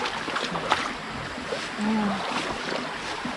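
Spring-fed stream running over a shallow rock bed: a steady rush of water, with a couple of short clicks.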